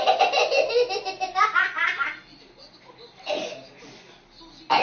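A young girl and an older woman laughing together: a loud run of rapid laughing for the first two seconds or so, then a few quieter laughs and a short sharp burst near the end.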